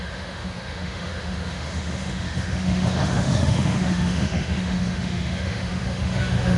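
Loaded coal train cars rolling past: a steady rumble of steel wheels on rail that gets louder about two seconds in.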